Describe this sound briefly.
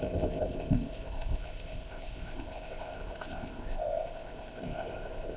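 Underwater water noise heard through a submerged camera: a steady low rumble with gurgling and sloshing. A few short, bubble-like pitched squeaks come through.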